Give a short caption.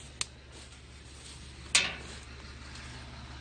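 A few brief knocks and clicks against an old tractor's metal bodywork.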